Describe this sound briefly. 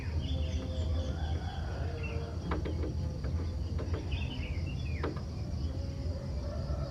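Morning chorus of small birds chirping and calling, with many short notes that sweep downward, over a steady, pulsing, high-pitched insect trill.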